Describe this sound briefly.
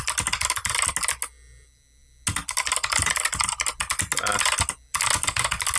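Fast typing on mechanical keyboards fitted with MAXKEY Miami Nights SA-profile double-shot ABS keycaps. It starts on factory-lubed linear Gateron Red switches.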